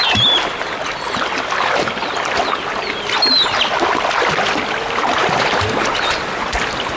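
Water splashing and churning as giant otters and diving water birds hunt fish together in a river. A couple of short, high squeaky calls come through, one at the start and one about halfway.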